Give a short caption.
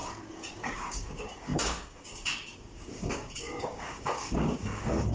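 Scattered light knocks and clattering.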